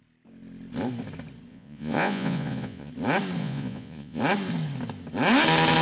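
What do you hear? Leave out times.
Yamaha XJR 1300 air-cooled inline-four standing still and revved in quick throttle blips, each a sharp rise and fall in pitch.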